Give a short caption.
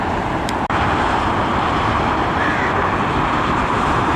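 Jet airliner departing under takeoff power.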